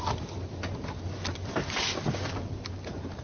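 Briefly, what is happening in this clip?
Scattered light clicks, knocks and rustling of gear and fabric inside an ice-fishing shelter, over a low steady hum.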